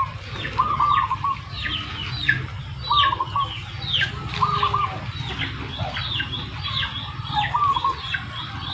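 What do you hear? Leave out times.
Birds calling.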